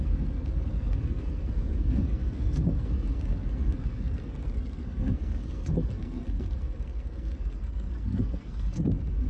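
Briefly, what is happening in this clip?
Steady road and engine rumble of a car driving in the rain.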